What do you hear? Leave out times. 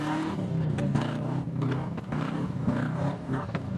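Subaru Legacy Outback's EJ22 2.2-litre flat-four, fitted with unequal-length headers and with the axle-back exhaust removed, revving up and falling back again and again as the car slides through snow under power. Loud, its pitch rising and falling several times.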